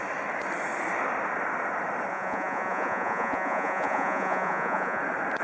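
Steady roar of road traffic on a multi-lane road, growing slowly louder.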